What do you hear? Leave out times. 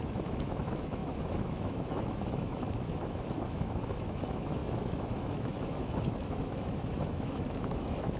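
Steady rush of wind buffeting the microphone of a camera on a road bike riding at about 45–55 km/h.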